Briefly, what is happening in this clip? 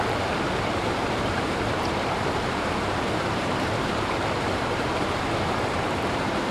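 Steady rush of flowing river water close to the microphone.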